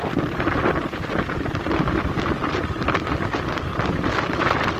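Wind buffeting the microphone of a phone filming from a moving motorcycle, a steady crackling rush with the bike's engine running underneath.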